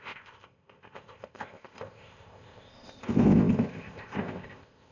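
Pigeon bathing in a shallow puddle: small splashes and drips, then a louder burst of splashing and wing flutter about three seconds in, with a smaller splash just after.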